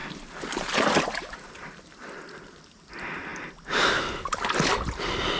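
Steps wading through shallow water and mud: irregular sloshing and splashing with a few sharp knocks, quiet for a moment in the middle and busier again near the end.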